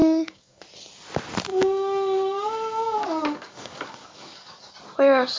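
A child humming two long held notes, the second dipping in pitch at its end, with a single sharp click between them.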